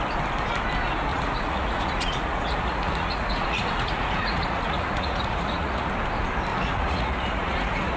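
Steady outdoor city hum of distant traffic heard from high up, with faint short bird chirps scattered through it.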